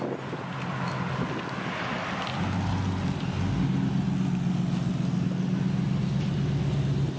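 Dodge Charger R/T's 5.7-litre HEMI V8 idling steadily through its exhaust. The low rumble grows louder and deeper about three and a half seconds in and eases off again near the end.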